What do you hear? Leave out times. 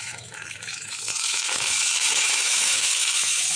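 Metal kitchen tongs clicking and scraping against a nonstick pot as cooked eggplants are lifted out.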